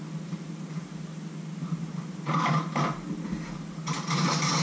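Kitchen clatter from things being handled: two sharp knocks about half a second apart near the middle, then a quick run of rattling and clinking from about three and a half seconds in, over a steady low hum.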